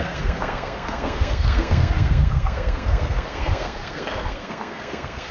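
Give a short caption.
Wind buffeting the microphone in gusts, over the splash and wash of a canoe paddle working the water beside an inflatable canoe.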